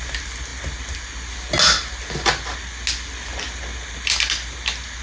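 Light clicks and soft rustles of rubber kitchen tongs setting shredded chicken onto a flour tortilla, with one sharper click about one and a half seconds in.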